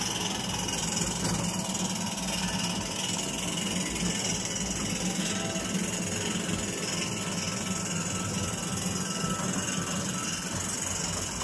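Small gas-fired live-steam model locomotive running steadily with hissing steam and mechanical rattle, working hard to haul a long 18-axle train through tight R2 curves with its burner and steam supply turned up. A couple of sharper clicks come near the end.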